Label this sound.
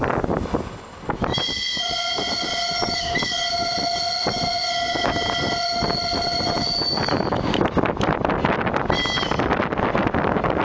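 train horn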